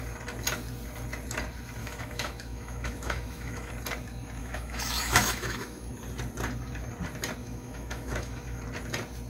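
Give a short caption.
Four-legged walking toy running: its small N20 gear motor drives 3D-printed plastic gears and leg linkages, and the plastic feet step on a wooden desk. The sound is a faint, steady patter of mechanical ticks, with a couple of louder clicks along the way.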